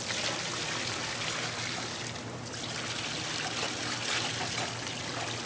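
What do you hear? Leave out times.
Liquid pouring and trickling steadily: broth going into a pot of fish cakes, over a steady low hum.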